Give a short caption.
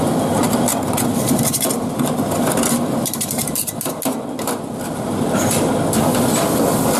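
Metal spatulas chopping and scraping tomatoes on a cold aluminum pan: repeated, irregular clacks and scrapes of steel on metal, over a steady low hum.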